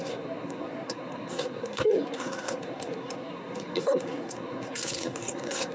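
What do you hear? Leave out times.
Close-miked chewing of crisp curly lettuce.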